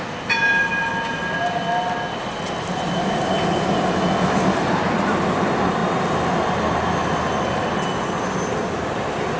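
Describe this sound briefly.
A modern low-floor city tram passes close by on street rails.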